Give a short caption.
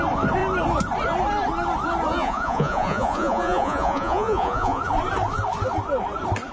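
Ambulance siren in a fast yelp.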